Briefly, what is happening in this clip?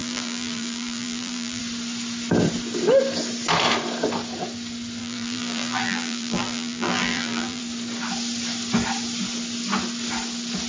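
Shredded pork frying in a frying pan with a steady sizzle.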